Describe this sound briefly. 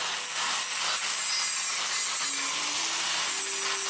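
Electric angle grinder with a grinding disc held against a weld bead on steel square tubing, grinding the weld down: a loud, steady grinding hiss with a faint motor whine under it.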